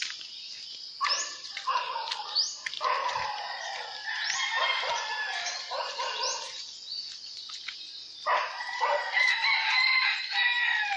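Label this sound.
rooster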